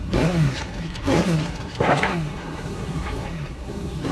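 Suzuki RH125 motorcycle engine revved in short bursts about once a second, each one rising and then falling in pitch.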